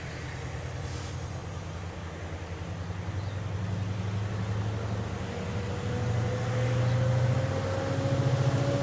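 Two CC 205 diesel-electric locomotives running in tandem at the head of a long coal train, their engine rumble growing steadily louder as they approach. About halfway through, a faint whine appears and slowly rises in pitch.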